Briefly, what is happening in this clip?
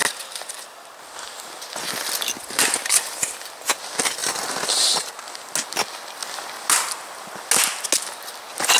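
Axe splitting firewood on a chopping block: a series of sharp, irregularly spaced wooden cracks and knocks, with split pieces knocking together as they are handled.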